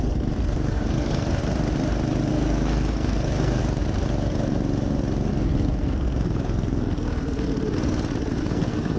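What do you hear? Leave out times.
Racing go-kart's Predator single-cylinder four-stroke engine running hard, heard up close from on board the kart, its pitch wavering a little up and down as it goes.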